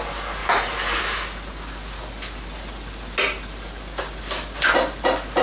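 Krups XP 3440 espresso machine being handled: a sharp knock about half a second in and another click midway. Near the end come regular ticks, about three a second, typical of the machine's pump pulsing as it comes up to steam.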